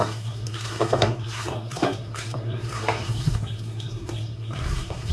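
Sauced noodles being tossed in an aluminium wok with two silicone spatulas: irregular soft taps and scrapes with wet, squishy sounds of the noodles, over a steady low hum.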